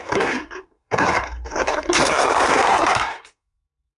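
Clear plastic packaging crinkling and crackling as it is handled and pulled apart, in two stretches that stop about three and a half seconds in.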